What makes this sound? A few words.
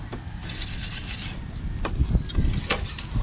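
machete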